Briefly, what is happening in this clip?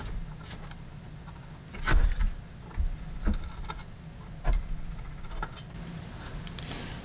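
Small clicks, clinks and knocks of hands and a screwdriver working loose screws and metal parts out of an LED light bar.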